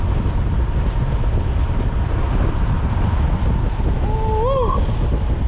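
Heavy wind buffeting on the microphone from riding a 72-volt electric bike at high speed: a loud, steady, rushing low rumble.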